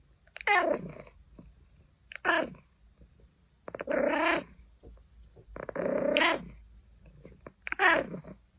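A white British Shorthair cat meowing five times in short complaining calls. Most of the calls fall in pitch; the third and fourth are longer and lower.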